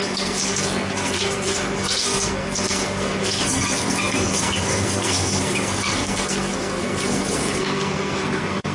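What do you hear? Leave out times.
Water running from a wall-mounted tap into a stainless steel sink while a child washes her hands under the stream, with small splashes and drips.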